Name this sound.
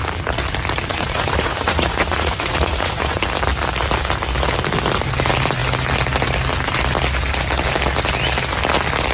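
water pouring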